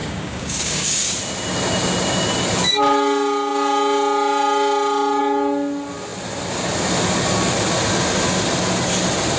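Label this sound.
train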